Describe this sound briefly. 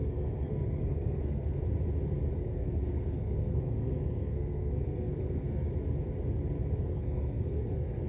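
Car idling at a standstill, heard from inside the cabin: a steady low rumble with a faint constant hum over it.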